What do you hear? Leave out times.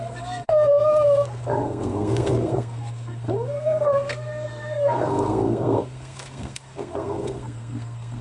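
An animal calling over and over, a long run of short arching cries, some louder than others. Bamboo strips click and rustle underneath.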